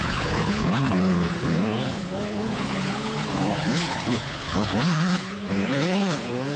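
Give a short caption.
Youth dirt bike engines revving hard and shifting as the bikes ride past along a wooded trail, the pitch rising and falling over and over.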